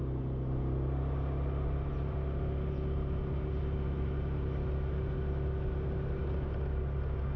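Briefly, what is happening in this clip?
A vehicle engine running steadily on the move.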